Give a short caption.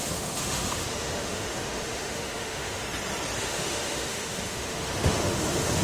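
Ocean surf: small waves breaking and washing up a sandy beach in a steady rush of water.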